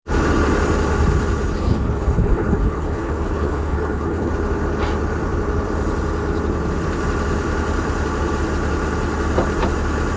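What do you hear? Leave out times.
An engine idling steadily.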